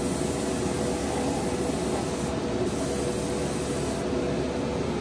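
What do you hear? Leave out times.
Gravity-feed airbrush spraying paint: a steady hiss of air over a steady low hum.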